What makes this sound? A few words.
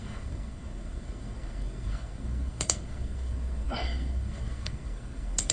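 computer mouse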